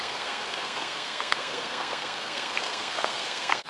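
Steady rustle of tree leaves in a moderate breeze, with a few faint clicks; it cuts off suddenly just before the end.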